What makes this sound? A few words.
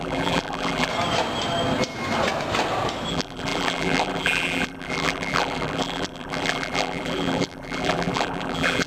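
packing machine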